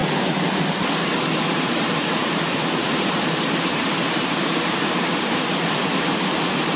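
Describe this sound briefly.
Rolls-Royce Trent 1000 turbofan on a Boeing 787 spooling up after start.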